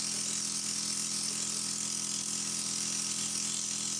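Luminess Air airbrush compressor running with a steady hum, with the hiss of air and foundation spraying from the airbrush as its trigger is pulled back lightly.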